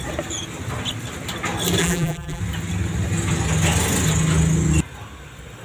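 A motor engine running steadily, growing gradually louder, then cut off suddenly about five seconds in.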